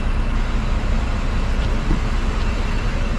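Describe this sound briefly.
A 2011 Mercedes-Benz E300's 3.0-litre gasoline engine idling with a steady low hum.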